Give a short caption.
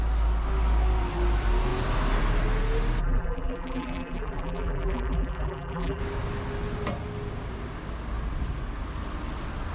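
City street traffic: motor vehicles passing.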